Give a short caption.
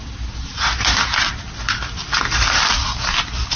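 Handling noise from a fabric Faraday pouch as a car key fob is slid inside and the flap is folded shut.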